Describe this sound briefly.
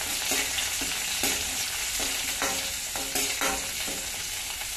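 Coriander leaves, curry leaves and dried red chillies frying and sizzling in an aluminium kadai, stirred with a steel ladle that knocks and scrapes against the pan many times.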